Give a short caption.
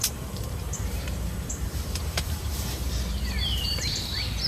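Songbirds singing in spring woods.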